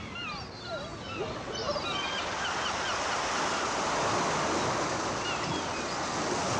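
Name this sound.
surf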